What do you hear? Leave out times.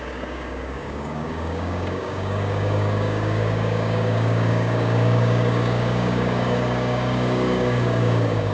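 Car engine revved by a foot on the accelerator, heard from inside the car.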